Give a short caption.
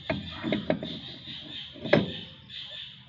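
Iron brake drum of a Bajaj RE three-wheeler knocking and scraping as it is worked by hand onto the rear hub over the brake shoes, with several sharp knocks.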